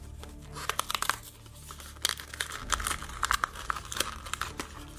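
A toy blind pack, a cardboard card with a plastic bubble, torn open by hand. There are bursts of tearing and crinkling about a second in, and again from about three to four and a half seconds.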